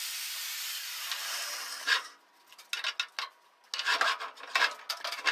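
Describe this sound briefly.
Magnetic drill with an annular cutter working steel plate.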